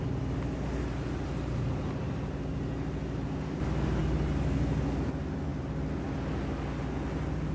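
Fishing boat's engine running steadily under way, with wind and water noise rushing past. The noise swells for a second or so about three and a half seconds in.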